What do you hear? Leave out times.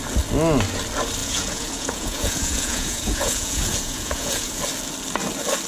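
A thick étouffée base sizzling in a pot while a spoon stirs it and scrapes the bottom, with scattered clicks and knocks from the stirring.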